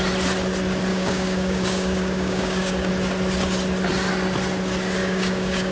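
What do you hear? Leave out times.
Steady machine hum, a low even drone with a faint hiss, running without change, with scattered small clicks and ticks over it.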